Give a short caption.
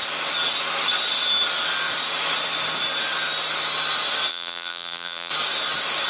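Electric angle grinder running at speed, its disc grinding the edge of a forged steel axe head: a steady high whine over a harsh grinding rasp that rises and falls continually as the disc is worked against the metal.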